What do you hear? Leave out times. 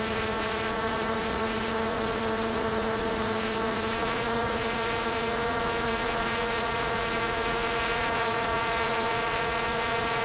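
Model aircraft's motor and propeller running steadily, heard up close from an onboard camera.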